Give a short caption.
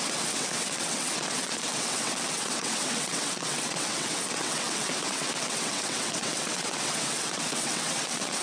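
Flood-swollen, muddy river rushing: a steady wash of water noise peppered with many small sharp splashes.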